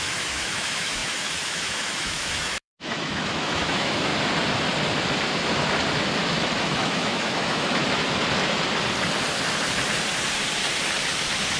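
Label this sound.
waterfall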